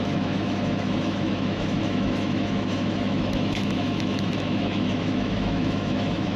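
Steady low machine hum and background noise, with a few faint clicks about three and a half seconds in.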